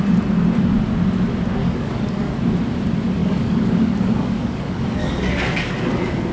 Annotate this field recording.
Small village, Roadside, Construction, Zoom H2n MS+XY